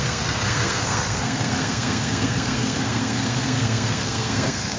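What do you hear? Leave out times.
Thin smashed beef burger patties sizzling steadily on a hot cast iron griddle, with a steady low hum underneath.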